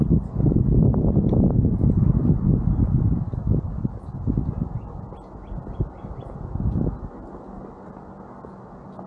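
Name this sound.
wind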